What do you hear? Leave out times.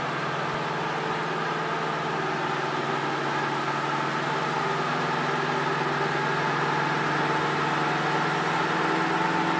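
Porsche 718 Boxster S's turbocharged flat-four, running through an Armytrix valved aftermarket exhaust, holding a steady low engine speed on a chassis dynamometer with the rear wheels turning on the rollers.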